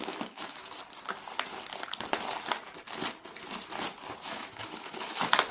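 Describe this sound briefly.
Plastic Flipkart courier mailer being crinkled and torn open by hand.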